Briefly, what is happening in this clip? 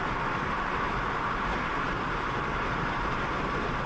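Steady road noise heard from inside a car cruising at highway speed: tyres on the pavement and wind, with no break or change.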